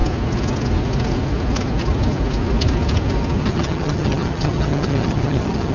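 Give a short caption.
Steady rain falling into a shallow puddle on paving: a continuous hiss dotted with many small, irregular drop taps and splashes.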